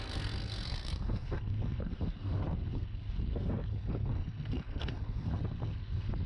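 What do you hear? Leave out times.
Wind buffeting the microphone of a camera carried on a moving road bicycle, a continuous rough low rumble with tyre noise on asphalt.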